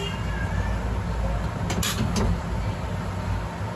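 Two sharp knocks about two seconds in: a loud one, then a fainter one a third of a second later. They sound over a steady low rumble of room noise.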